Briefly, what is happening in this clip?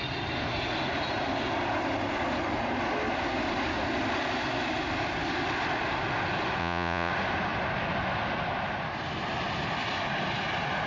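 Boeing 777 twin jet engines at high power.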